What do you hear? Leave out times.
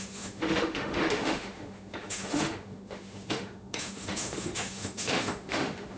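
Irregular short bursts of rattling and rustling as a small toy ball is handled and shaken in front of a baby, over a faint steady hum.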